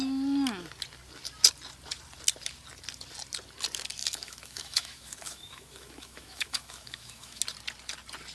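A drawn-out hummed 'mmm' from a person's voice that falls in pitch at its end, followed by the crunching and chewing of crisp fried chicken legs, with scattered sharp clicks of bites.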